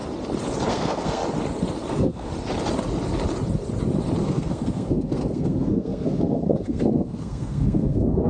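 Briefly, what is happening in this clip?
Snowboard sliding and scraping over snow, with heavy wind noise buffeting the action camera's microphone; the rushing noise rises and falls as the rider carves down the run.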